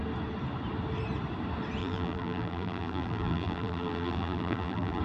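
WAP-7 electric locomotive hauling a passenger express toward the listener: a steady rumble with a steady hum, growing slowly louder as it nears.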